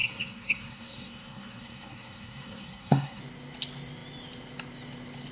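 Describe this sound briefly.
A steady high-pitched cricket trill, with scattered short faint peeps from young chicks and a few soft taps.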